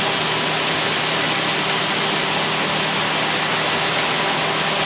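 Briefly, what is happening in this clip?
A John Deere 8310R tractor's engine running steadily as it drives the grain cart's unloading auger, under an even hiss.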